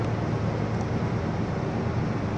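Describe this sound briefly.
Steady low hum of a refrigerator compressor running.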